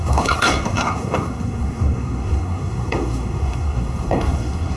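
A ladle knocking and clinking against the side of a stainless steel soup pot while stirring: a cluster of sharp knocks between about half a second and one and a half seconds in, then single knocks near three seconds and just after four.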